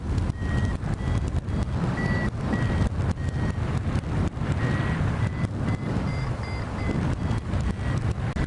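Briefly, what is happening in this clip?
Airflow rushing and buffeting over a hang glider's wing-mounted camera microphone, with the faint, broken high beeping of a flight variometer, the tone it gives while the glider climbs in lift.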